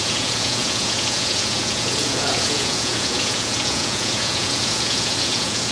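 Bacon sizzling in a frying pan on a gas stove, a steady hiss with scattered crackles of spitting grease.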